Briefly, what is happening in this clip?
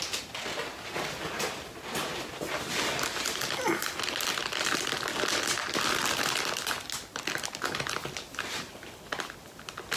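Crinkly silver foil wrapping being handled, crumpled and pulled open by gloved hands, giving a dense crackling rustle through most of the stretch.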